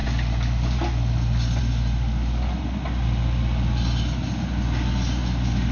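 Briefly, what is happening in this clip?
A SANY compact excavator's diesel engine runs steadily under work.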